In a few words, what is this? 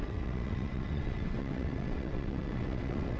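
motorcycle engine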